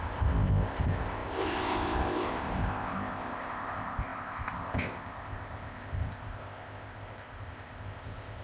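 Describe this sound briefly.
City street traffic.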